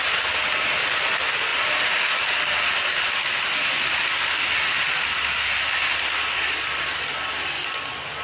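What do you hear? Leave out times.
Model railway train running on its track, a steady rattling hiss of the wheels with a thin motor whine.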